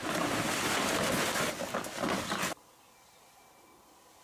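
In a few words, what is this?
plastic bag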